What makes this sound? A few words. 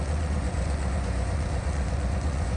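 diesel locomotive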